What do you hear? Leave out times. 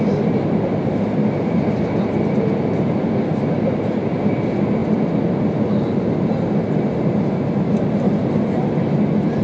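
Steady running noise inside the passenger car of an E2 series Shinkansen travelling at speed: a constant, even rumble with no breaks.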